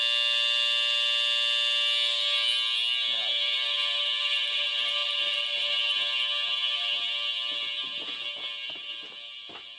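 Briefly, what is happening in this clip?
Smoke detector alarm set off by smoke, sounding one continuous shrill tone without breaks.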